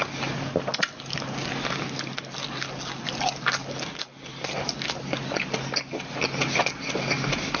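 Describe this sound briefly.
Close-miked mouth sounds of a person biting and chewing soft bread, a dense run of small wet clicks.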